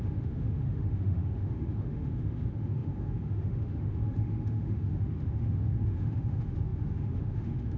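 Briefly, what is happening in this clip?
A Boeing 777-300ER's General Electric GE90-115B turbofan, heard from the cabin beside the engine, spooling up to takeoff thrust.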